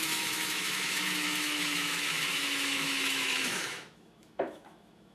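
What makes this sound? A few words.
coffee grinder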